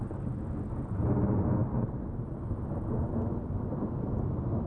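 Thunder rolling: a long, low rumble that swells about a second in and carries on for several seconds.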